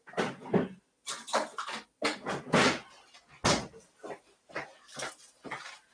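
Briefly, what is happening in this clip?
Rummaging in a room: a door or drawer and containers being handled.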